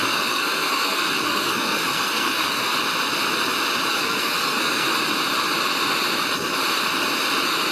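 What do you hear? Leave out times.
MSR Pocket Rocket canister stove burning with a steady gas hiss that holds constant throughout. The burner is running below full blast.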